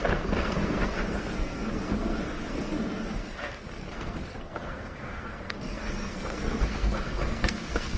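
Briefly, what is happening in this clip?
Mountain bike riding down a bike-park trail: the tyres run over dirt and rock with a steady rush, and the bike rattles and knocks many times over the bumps.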